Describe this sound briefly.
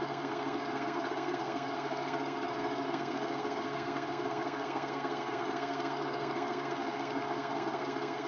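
A cine film projector running: a steady mechanical whirr with a fast, even clatter that does not change.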